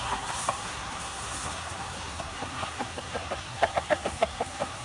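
Chicken clucking: a quick run of short clucks, about six a second, starting about halfway in and loudest near the end.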